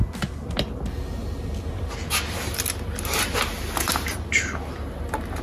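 A steel timing chain and cam sprocket clinking lightly as they are handled and fitted over an LS engine's crank sprocket: scattered small metallic clicks and rattles, the sharpest about three and a half seconds in.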